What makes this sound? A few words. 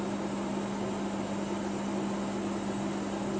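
polishing motor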